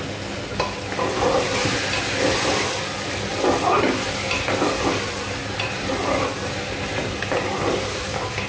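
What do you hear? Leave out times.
Mutton liver and ginger-garlic paste frying in an aluminium pressure cooker pot, sizzling steadily while a wooden spatula stirs and scrapes against the pot in irregular spells.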